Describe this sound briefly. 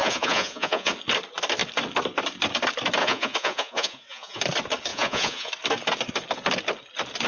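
Hail striking a car's windshield and roof, heard from inside the car.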